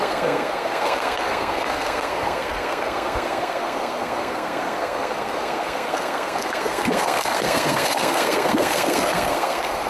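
Shallow river flowing over a stony bed, a steady rush of water. Between about seven and nine seconds in comes a short cluster of splashes and knocks.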